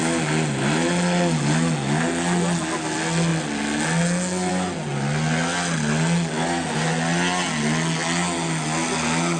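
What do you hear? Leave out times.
Engine and propeller of a radio-controlled Extra 330SC aerobatic model plane.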